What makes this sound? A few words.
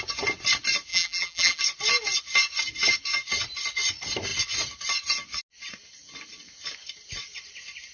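knife scraping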